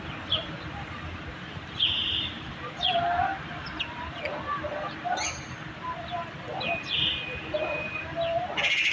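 Outdoor ambience of birds chirping intermittently, with scattered short, lower animal calls and a brief buzzy rattle near the end.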